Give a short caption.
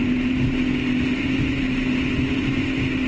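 Mercury engines of a Motion 43GT catamaran running steadily at high cruising speed: a loud, constant engine drone with wind and water rushing past.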